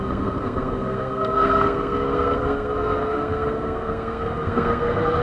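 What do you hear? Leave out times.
Motorcycle engine pulling steadily under load.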